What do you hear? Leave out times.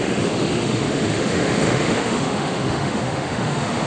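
Ocean surf and shallow seawater washing over a rocky reef flat: a steady rushing wash of water.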